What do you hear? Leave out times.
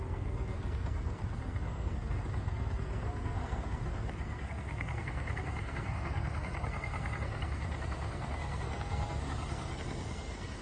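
Engines of vintage tractors, blue Fordsons among them, running at low revs as one after another drives slowly past, a steady engine sound that swells a little as each tractor comes close.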